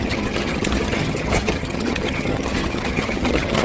Walking around with a baby buggy. recorded with a h4n
Ulm, Germany, 26 September 2012